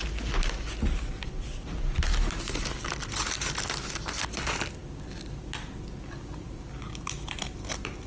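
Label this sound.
snack wrapper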